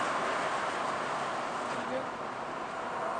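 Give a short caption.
Road noise of a car driving.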